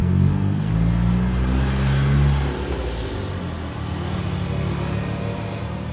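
A motor vehicle's engine passing on the road: a loud low running hum that swells and then fades about two and a half seconds in, leaving a quieter drone.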